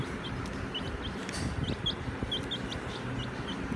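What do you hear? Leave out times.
Baby chicks peeping.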